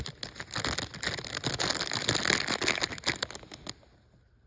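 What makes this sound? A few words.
plastic bag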